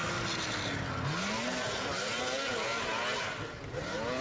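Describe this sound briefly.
Arctic Cat race snowmobile's two-stroke engine revving up and down repeatedly as the throttle is worked through the corners, with track and snow noise underneath.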